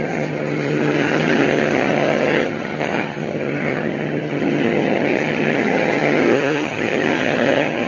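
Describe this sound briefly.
Several motocross bikes' two-stroke engines revving hard on the track, their overlapping whines rising and falling as the riders work the throttles.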